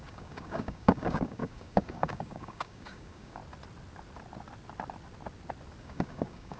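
Clicks and knocks of parts being handled and fitted as a brass tap and PVC container are worked into a small wooden barrel: a cluster of knocks about half a second in, then scattered light clicks.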